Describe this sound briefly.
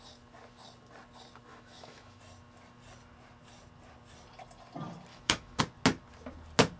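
Shoemaker's hammer beating leather in hand boot-making.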